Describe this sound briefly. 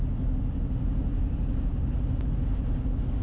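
Steady low rumble of a car's engine and tyres heard from inside the cabin while driving at freeway speed.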